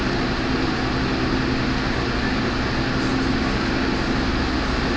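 A steady whir and hiss of a running cooling fan, with a low hum held on one tone throughout.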